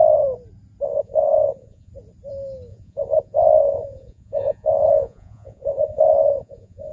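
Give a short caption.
Decoy spotted dove cooing over and over.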